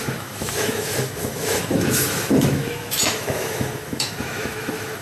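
Dough being kneaded by hand on an oiled stone kitchen counter: faint pressing and rubbing, with a few light clicks and knocks, the loudest about three seconds in.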